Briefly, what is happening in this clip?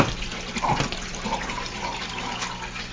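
Water trickling and dripping at an aquarium, over a steady low hum.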